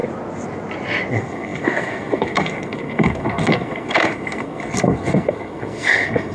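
Footsteps of flat shoes on stone paving and a doorstep: irregular clicks and scuffs, the loudest about three and a half seconds in.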